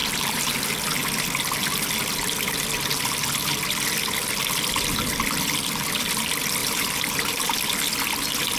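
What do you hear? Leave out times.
Steady trickling of running water.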